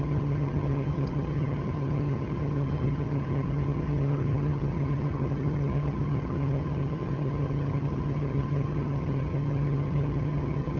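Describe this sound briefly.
Fire apparatus running steadily with a low rumble and a constant whine.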